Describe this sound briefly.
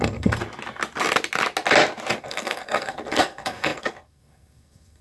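Handling of a vinyl figure's box packaging as the figure is taken out: irregular crinkling with sharp clicks and taps.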